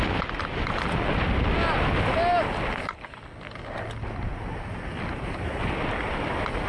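Mountain bike ridden fast over dirt singletrack: tyre roar, rattling chain and frame clatter, and wind on the helmet-mounted microphone. A little over two and a half seconds in, the rattle drops off suddenly as the bike rolls onto smooth pavement, then the noise slowly builds again.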